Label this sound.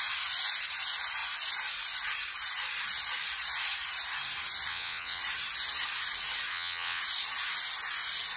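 hiss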